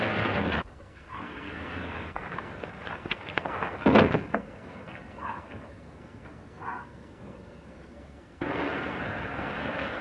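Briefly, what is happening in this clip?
Old truck's engine pulling away and driving along the road, in two stretches of engine noise that each stop abruptly.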